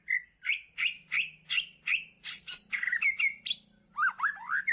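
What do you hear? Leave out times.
White-rumped shama singing.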